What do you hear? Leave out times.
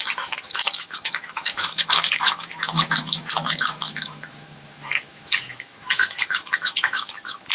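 Cat chewing and licking raw meat chunks close to the microphone.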